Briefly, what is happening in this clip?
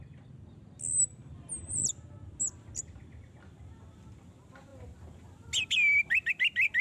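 Orange-headed thrush (anis merah) singing.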